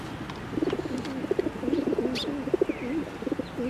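Pigeon cooing in a low, wavering roll for about three seconds, starting just under a second in, with a few short sparrow chirps above it.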